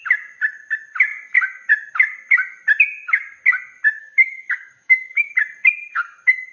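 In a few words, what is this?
bulbul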